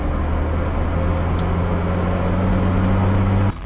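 Car engine and road noise heard inside the cabin of a dashcam-equipped car, a steady low hum. It cuts off suddenly near the end.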